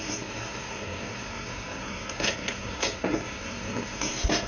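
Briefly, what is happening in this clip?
Metal rods of a butterfly chair frame clinking and knocking as the frame is handled and pressed into shape.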